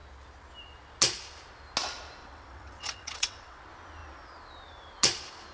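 Two shots from an FX Dreamline .30 calibre PCP air rifle in its 5.5 foot-pound German-legal tune, about four seconds apart, each a sharp crack. Under a second after each shot comes a fainter knock of the pellet striking the target about 50 m away, and two light clicks sound between the shots.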